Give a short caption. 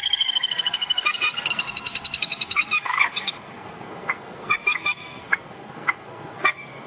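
Recorded calls of rails, the swamphen and moorhen kind, played back as a lure for bird trapping.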